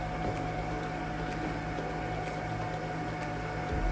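Low, steady electrical hum with a constant higher whine over it and faint ticks about once a second, from electrical equipment running on the bench.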